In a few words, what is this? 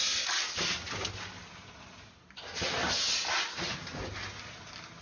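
packing machine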